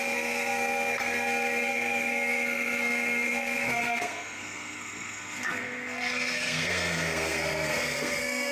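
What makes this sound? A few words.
machine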